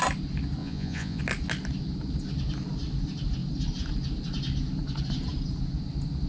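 A cat eating from a stainless steel bowl: a few short sharp clicks, the loudest about one and a half seconds in, over a steady low background rumble.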